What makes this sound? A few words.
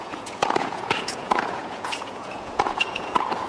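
tennis rally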